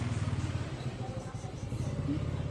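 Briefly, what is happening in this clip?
An engine running.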